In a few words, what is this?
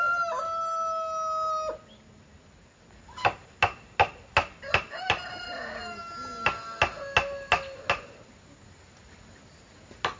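rooster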